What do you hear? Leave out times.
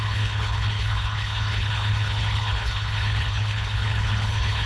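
Radian Pro RC glider's electric motor and propeller running steadily in flight, a loud, even low drone with a hiss of air rushing past the nose-mounted camera.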